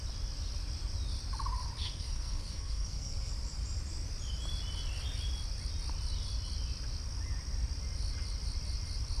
Pasture Yen Family, 埔里鎮桃米里 - Bird sounds
Bird sounds
Binaural recordings
Sony PCM D100+ Soundman OKM II
28 April 2016, 07:32